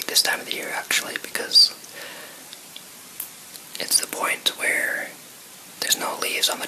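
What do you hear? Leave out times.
A person whispering in four phrases separated by short pauses.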